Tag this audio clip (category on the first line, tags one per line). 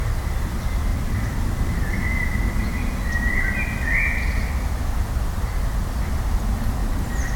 Soundscapes > Nature
phenological-recording
raspberry-pi
alice-holt-forest
nature
meadow
soundscape
field-recording
natural-soundscape